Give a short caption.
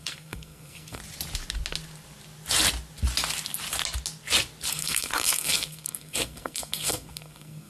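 Clear slime mixed with crushed makeup and glitter being kneaded, pressed and stretched by hand, giving sticky crackles and small pops in clusters.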